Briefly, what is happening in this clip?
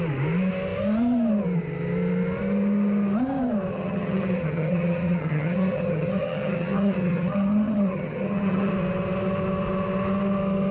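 Armattan Rooster FPV quadcopter's Brotherhobby Returner R6 brushless motors and three-blade HQ 5.1-inch props whining in flight.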